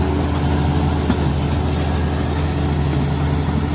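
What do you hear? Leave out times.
Komatsu D85 crawler bulldozer's diesel engine running steadily under load as it pushes soil, with the steel tracks clattering.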